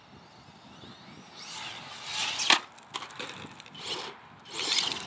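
Traxxas Mini E-Revo electric RC truck: its motor whines up in pitch, then a sharp crack of an impact about two and a half seconds in, the loudest sound. Near the end come two rushes of tyres spinning and spraying loose dirt.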